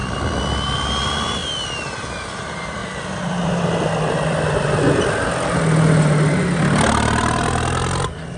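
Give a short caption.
Mahindra tractor's diesel engine running steadily as it drives.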